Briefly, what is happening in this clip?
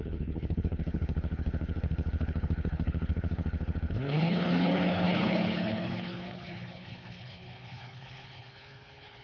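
A Ski-Doo Mach Z snowmobile's Rotax 900 ACE Turbo R three-cylinder turbocharged engine idles.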